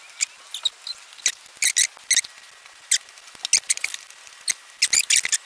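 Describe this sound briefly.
Screws being driven by hand with a small screwdriver to fasten a case fan to a computer case: short, high-pitched squeaks as each screw turns.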